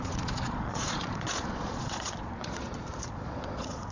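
Dry dead bean stems crackling and snapping as they are pulled off a frame of hazel bean poles: irregular crackles with a handful of sharper snaps.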